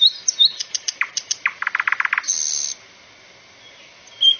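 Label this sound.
nightingale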